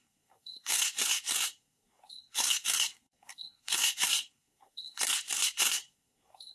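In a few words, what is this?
camera shutter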